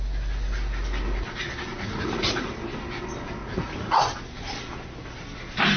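Small dogs play-fighting: panting and scuffling, with one brief, sharp, louder sound about three and a half seconds in and short low sounds near the end.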